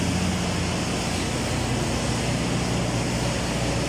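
Steady machine drone: a constant low hum with a broad hiss over it, holding an even level throughout.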